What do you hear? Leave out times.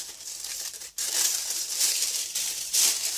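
Thin translucent paper wrapping crinkling in several bursts as hands unfold it and slide out sheets of scrapbook paper.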